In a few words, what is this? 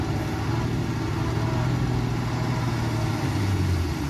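truck engine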